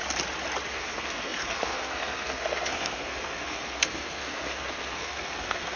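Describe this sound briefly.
Water rushing steadily through a breach in a beaver dam. A few short sharp knocks are scattered through it.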